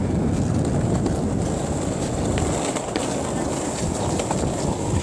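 Penny board's small plastic wheels rolling over asphalt: a steady rumble with a few faint clicks.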